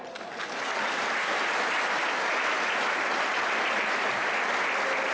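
Audience applause, swelling up within the first second and then holding steady as dense clapping.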